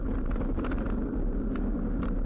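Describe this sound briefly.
Mountain bike descending a rough gravel and dirt trail: a loud, continuous rumble of tyres over loose stones, with many sharp knocks and rattles from the bike, and wind buffeting the microphone.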